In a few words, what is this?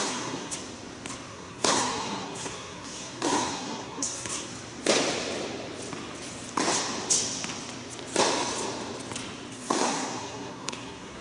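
tennis ball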